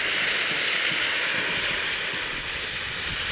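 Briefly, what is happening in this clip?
Steam locomotive Caledonia, a Dübs-built 0-6-0 tank engine, venting steam: a loud, steady hiss that starts abruptly.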